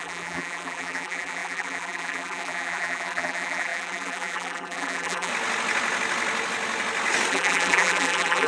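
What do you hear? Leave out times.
Ford 7.3L Powerstroke V8 turbo diesel idling steadily.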